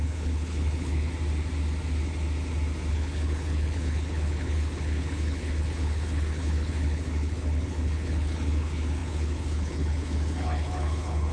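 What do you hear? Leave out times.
Diesel passenger train running at a station platform, with a steady low engine rumble.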